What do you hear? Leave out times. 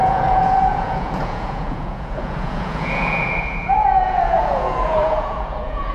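Shouting voices in an ice hockey rink.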